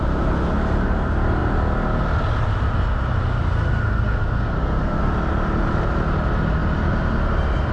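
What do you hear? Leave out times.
Motorcycle engine running while riding, under steady road and wind noise.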